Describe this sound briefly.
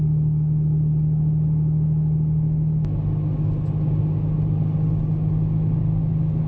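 Steady low drone of a vehicle's engine and road noise heard inside the cabin while cruising on the highway. Its pitch steps abruptly a few times.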